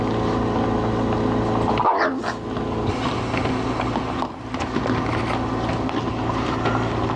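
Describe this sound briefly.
Domestic cat giving warning calls while it eats, telling the dogs to stay away from its food.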